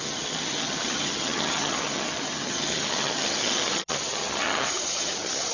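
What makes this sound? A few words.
factory machinery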